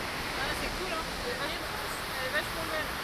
Rottingdean, The City of Brighton and Hove, Royaume-Uni - BINAURAL Sea on the Undercliff Walk
BINAURAL RECORDING (have to listen with headphones!!)
Cycling and skating along the sea, beside cliffs!
Brighton, The City of Brighton and Hove, UK, 9 August 2013, 16:33